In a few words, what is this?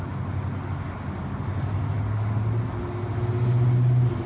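engine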